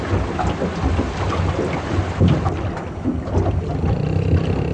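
Wind rumbling on the microphone and river water moving against the hull of a drifting fishing boat, with a single thump about two and a half seconds in.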